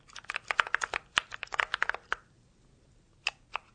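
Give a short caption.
Mechanical keyboard keys pressed in quick flurries close to the microphone.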